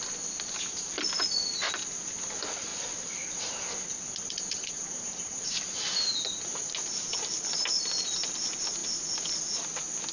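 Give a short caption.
A steady high-pitched drone of forest insects, with short bird chirps.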